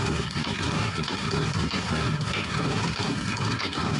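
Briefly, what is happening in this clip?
Brushless front-load washing machine motor, hand-cranked as an AC generator, grinding as it turns. Two copper wires shorted across its output arc and crackle.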